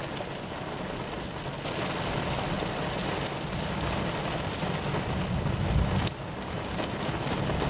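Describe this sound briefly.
Heavy rain falling steadily.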